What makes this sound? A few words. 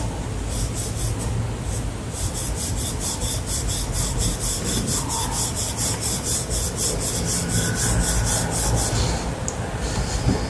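paintbrush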